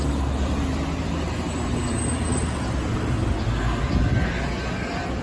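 Road traffic at a street crossing: vehicles running by with a steady low rumble.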